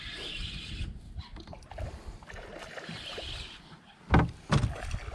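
A spinning reel whirring in short spells of about a second, as line is worked against a hooked redfish on a bent rod. Low water and wind rumble underneath, and a sharp loud knock a little before the end.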